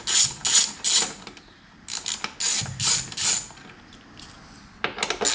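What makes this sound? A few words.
ratchet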